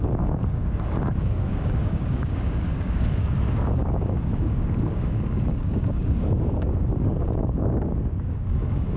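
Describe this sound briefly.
Steady wind rumble buffeting the microphone of a mountain bike rider's camera while riding dry dirt singletrack, with the bike's tyres and frame crunching and rattling over the trail.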